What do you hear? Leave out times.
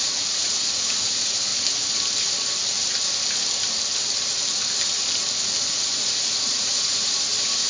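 Water from a garden hose spray nozzle jetting steadily onto a gas grill's lid and control panel and splashing off it: a constant high hiss of spray.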